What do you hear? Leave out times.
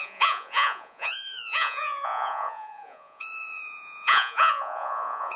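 A squeaky toy squeezed in short, high squeaks and a chihuahua howling in answer, long drawn-out cries that slide down in pitch.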